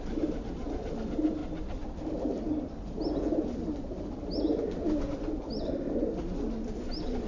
Recorded with a Tascam DR-700 in a Discesa alla Piazzetta, APM PLAY IN workshop 2016. Third Day
Saluzzo CN, Italy